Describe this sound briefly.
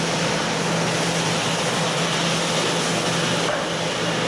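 Steady hum and rush of air from a fan or air-conditioning unit.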